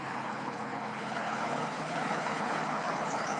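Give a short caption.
Highway traffic passing below.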